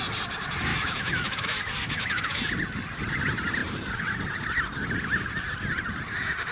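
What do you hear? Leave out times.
Emperor penguin colony calling: many short, wavering calls overlapping in a continuous chorus, over a low rumble.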